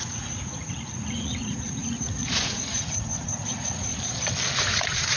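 Steady high-pitched insect trill in a rice field, with a couple of soft rustles as rice stalks brush past.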